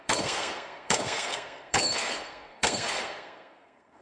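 Single-action revolver fired four times, a little under a second apart, each report fading out over most of a second. A faint high metallic ring comes with each shot, as steel knockdown plates are hit.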